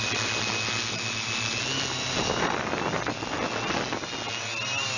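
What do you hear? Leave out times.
Small camera drone's electric motors and propellers running with a steady high whine, heard from the onboard camera.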